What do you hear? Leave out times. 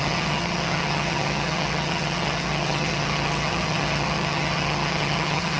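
Steady background hum with an even hiss, unchanging throughout, like a running fan or air conditioner.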